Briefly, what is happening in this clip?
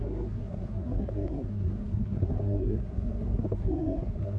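Pigeons cooing, a continuing series of low, rolling coos, over a steady low electrical hum.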